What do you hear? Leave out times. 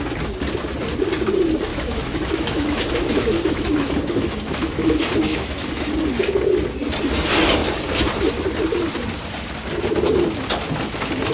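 A flock of racing pigeons cooing continuously while they feed, with a few sharp knocks among them.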